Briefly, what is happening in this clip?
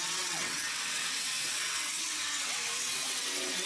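Angle grinder working steel, a loud steady hiss with a whine that dips and rises in pitch.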